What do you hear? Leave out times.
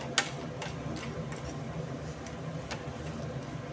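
Spatula stirring green chillies and spice masala in a steel kadai, giving scattered scrapes and clicks against the pan over a steady low hum from the induction cooktop.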